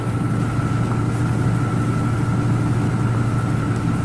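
A steady low machine-like hum with a faint high steady whine above it, unchanging throughout.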